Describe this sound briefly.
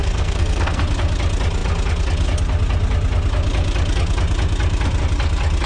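UTB 445 tractor's three-cylinder diesel engine running steadily, heard from inside the cab as a loud, constant low rumble.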